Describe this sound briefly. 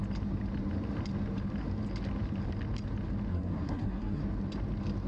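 Steady road and engine noise of a moving car heard from inside the cabin: a low rumble with an even drone, and faint light ticks now and then.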